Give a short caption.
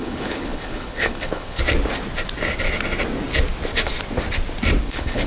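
Chisel paring softwood by hand: soft, irregular scrapes and clicks as the edge slices off thin shavings, with a few sharper ticks.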